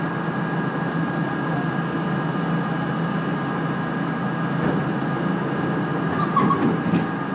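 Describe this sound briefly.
An R32 subway car standing still at a station, its onboard equipment giving a steady hum with a constant high whine.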